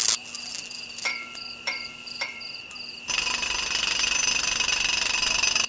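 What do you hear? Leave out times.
Crickets chirping in a night ambience, an even pulsing trill over a steady high tone.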